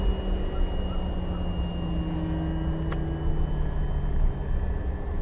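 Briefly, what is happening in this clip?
Outdoor ambience with a steady low hum of slowly falling tones, like distant engines.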